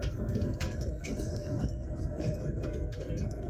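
Steady low rumble inside the passenger cabin of a Chinese high-speed train running at speed: wheel, track and air noise carried through the car body.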